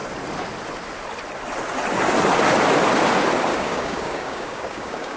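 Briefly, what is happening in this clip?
Ocean surf: waves washing onto a shore.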